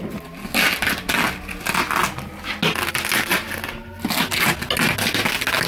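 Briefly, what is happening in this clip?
Plastic parcel wrapping and packing tape crinkling and crunching as a knife cuts and tears open a wrapped box, in quick irregular bursts with a few louder tears.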